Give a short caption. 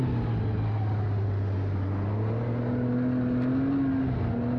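Arctic Cat snowmobile engine running along the trail, heard from on board.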